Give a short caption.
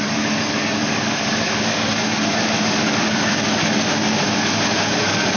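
1978 Chevrolet K5 Blazer's engine idling steadily through Sanderson cast iron headers and a 2.5-inch exhaust.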